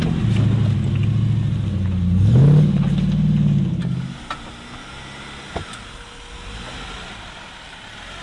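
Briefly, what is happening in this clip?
Jeep Wrangler engine running low and steady.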